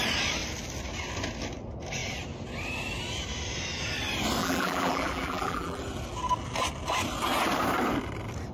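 Arrma Felony 6S RC car's brushless electric motor whining as it speeds past, its pitch falling as it goes by. It rises and passes again mid-way. A run of short loud throttle bursts comes near the end as it pulls up close.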